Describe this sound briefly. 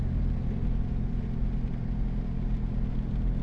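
Steady low drone of a car's engine and road noise heard from inside the cabin.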